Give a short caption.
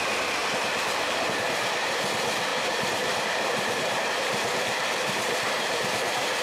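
A train of empty Taki 1000 oil tank wagons rolling past, wheels clattering over the rail joints with a steady high-pitched squeal on the curve.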